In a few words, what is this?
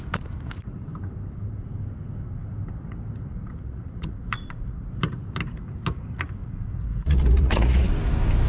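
truck engine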